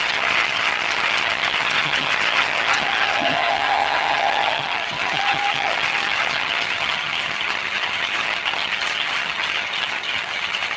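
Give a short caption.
Studio audience applauding a guest's entrance.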